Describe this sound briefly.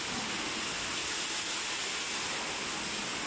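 EVG automatic wire mesh welding line, built in 2000, running.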